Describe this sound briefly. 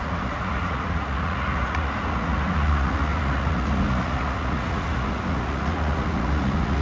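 Low, steady rumble of a cargo ship's diesel engine under way.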